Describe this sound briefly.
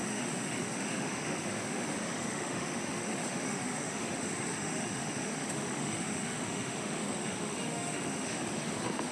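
Outdoor ambience of a river: a steady rush of flowing water.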